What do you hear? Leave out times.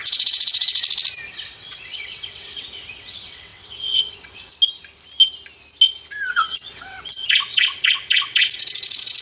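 Birdsong: high chirps, fast trills and short buzzy phrases.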